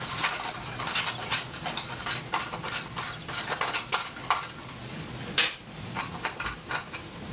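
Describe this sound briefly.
Metal parts clinking and clicking together as they are handled, a threaded metal tube, a metal dish and a nut from a lamp holder, with many short irregular knocks.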